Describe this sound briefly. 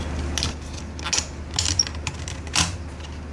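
Irregular small clicks and taps of hard plastic parts inside a Microsoft IntelliMouse Optical shell as they are pried and lifted out with metal tweezers.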